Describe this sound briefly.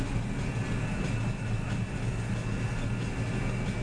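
John Deere 9650 STS combine running steadily while harvesting canola, heard from inside the cab.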